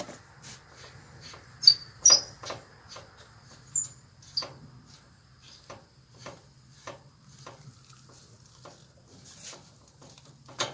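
Scattered clicks, knocks and clinks of hands and tools working at the fittings of a hot-water pressure washer, loudest about one and a half to two seconds in. A few short high chirps come near the middle, over a faint steady low hum.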